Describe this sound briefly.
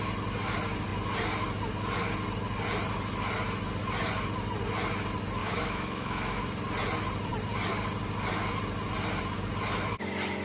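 Salsco round bale wrapper running on its Honda small gas engine: a steady, loud engine drone with a regular pulse as the bale turns and is wrapped in plastic film.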